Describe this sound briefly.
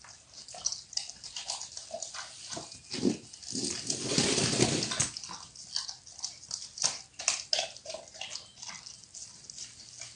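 A German Shepherd eating raw meat and fish from a metal pan: a run of short, wet bites and chewing crunches.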